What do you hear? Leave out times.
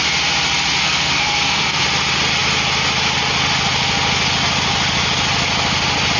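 A 42-inch bandsaw mill running steadily as its blade rips a teak plank lengthwise.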